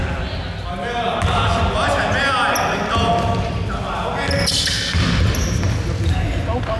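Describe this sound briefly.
Basketball bouncing on a hardwood court amid players' voices calling out in a large gym, during live game play.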